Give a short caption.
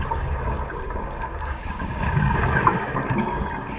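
Scuba diver breathing through a regulator underwater.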